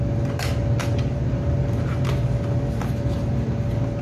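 Small cardboard box being opened by hand and its inner tray slid out of the sleeve: a few light clicks and scrapes of card, over a steady low hum.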